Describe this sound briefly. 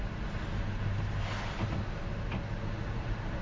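Steady rumble of a car driving on a wet street, heard from inside the cabin: engine and tyre noise on wet pavement.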